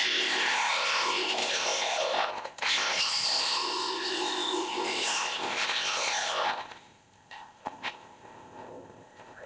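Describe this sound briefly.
Hand grinder with an abrasive disc grinding the steel of a car firewall, running in three long stretches whose whine rises and sags in pitch as the disc is pressed into the metal.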